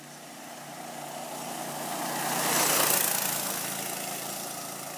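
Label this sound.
go-kart engine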